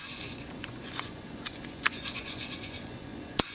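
Two sharp BB gun shots about three and a half seconds apart, with a few fainter ticks between them. The shots miss, as the can stays standing.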